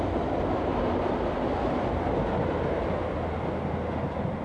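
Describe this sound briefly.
Northern Ireland Railways diesel multiple unit passing over a railway bridge overhead: a steady rumble that slowly fades as the train moves away.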